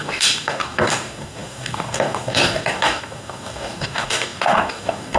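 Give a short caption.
Hard plastic LOL Surprise ball pieces being handled and clipped together, giving scattered sharp plastic clicks and taps.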